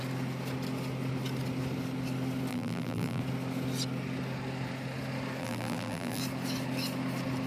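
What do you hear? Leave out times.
Oliver 1800 tractor engine idling steadily. Over it come scattered scrapes and clicks as caked soil is cleared by hand off the steel moldboards of the plow, which are not scouring.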